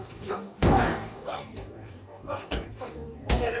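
Wrestlers' bodies slamming onto the boarded ring canvas: one loud slam just under a second in, then two more sharp impacts later.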